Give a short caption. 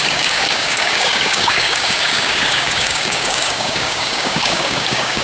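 Shallow stream running over stones, a steady faint rush of water, with a few faint clicks and splashes.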